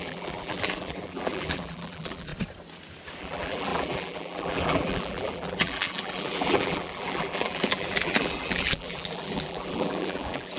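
Dry brush and brambles swishing and crackling against the legs of someone pushing through thick cover at a walk, with a few sharp cracks of snapping twigs.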